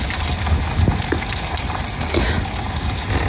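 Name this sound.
frying pan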